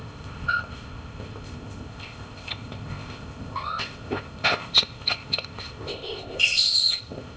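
Baby monkey giving short high squeaks, then a louder, wavering high-pitched squeal near the end.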